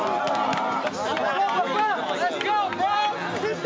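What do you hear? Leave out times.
Crowd chatter: many overlapping voices of spectators talking at once, with no single voice standing out.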